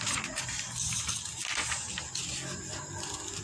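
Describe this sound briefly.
Glossy paper catalogue pages being handled and turned, with crisp rustles and sharp clicks scattered through.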